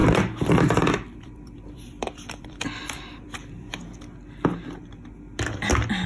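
Small plastic cups of HIMI jelly gouache paint clattering together as they tumble out of their plastic case onto a desk, followed by scattered single clicks as cups are picked up and set down, and a short burst of clatter near the end.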